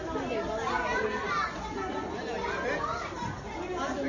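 Several children's voices chattering and calling out over one another as they play, with adults talking among them.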